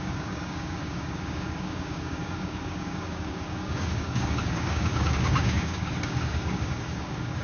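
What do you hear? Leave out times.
Scania CN270UB city bus heard from the passenger cabin while it is driving: a steady low engine drone with road noise.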